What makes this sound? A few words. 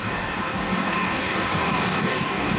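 freight train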